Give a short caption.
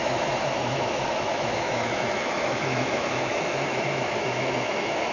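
Domestic hairdryer lying on the floor, running steadily on its cool setting: an even rush of air with a faint whine from the motor.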